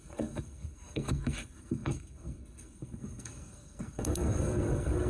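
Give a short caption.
A few scattered knocks and scuffs of canvas sneakers being pulled on and stepped in on a laminate floor.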